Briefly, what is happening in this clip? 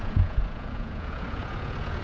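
Road traffic on a town street: vehicle engines running and passing.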